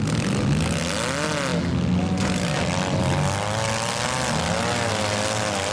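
Engines of several front-wheel-drive compact demolition derby cars revving hard, pitch rising and falling again and again, as the cars shove against each other with wheels spinning in the dirt.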